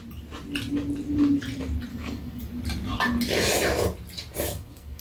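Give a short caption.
Wooden or metal chopsticks clicking and scraping against ceramic bowls during a meal of noodles in broth.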